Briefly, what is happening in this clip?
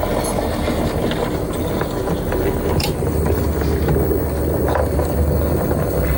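OO gauge model steam locomotive running along the track toward the listener: a low motor and wheel rumble with scattered small clicks from the rails, growing louder as it approaches.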